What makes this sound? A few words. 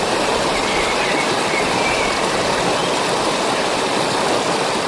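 stream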